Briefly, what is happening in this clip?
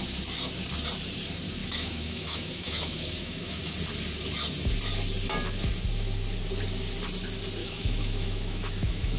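Prawns and sliced onions sizzling in hot mustard oil in an aluminium kadai, with a spatula scraping and clicking against the pan as they are stirred, over a steady low hum.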